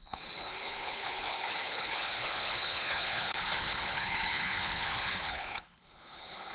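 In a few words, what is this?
power drill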